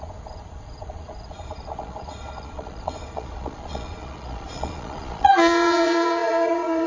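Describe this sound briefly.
Budd RDC-1 self-propelled diesel railcar approaching along the track, its running rumble growing louder.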